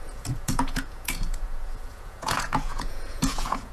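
Jiggly store-bought cookie dough ice cream slime with small rubbery chocolate pieces being stretched and pulled by hand, making scattered sticky clicks and crackles, with louder clusters about two and a half and three and a half seconds in.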